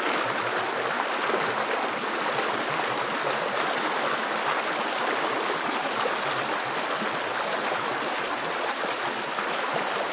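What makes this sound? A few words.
stream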